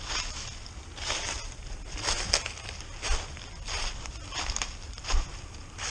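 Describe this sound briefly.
Footsteps crunching through a thick layer of dry fallen leaves at a steady walking pace.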